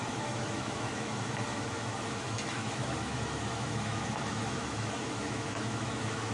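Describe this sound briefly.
A steady fan-like hum with an even hiss, and a few faint light clicks as a spoon stirs a braised pork stew in a pot.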